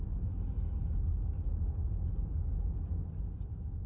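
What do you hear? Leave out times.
Steady low rumble, with most of its energy deep in the bass.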